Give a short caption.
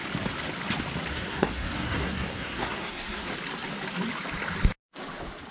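Running water splashing and dripping: a steady rush with scattered drips and trickles.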